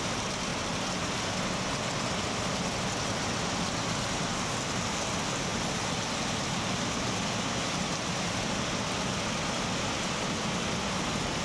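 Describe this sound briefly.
Heavy rain in a sudden downpour, a loud, even hiss.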